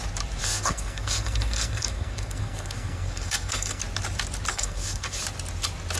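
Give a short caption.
Irregular rustling, scraping and sharp snapping of material being worked by hand, over a steady low rumble.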